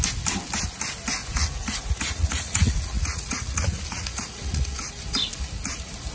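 Trigger spray bottle spritzing a liquid over smoking pork ribs: a quick run of short sprays, about three a second.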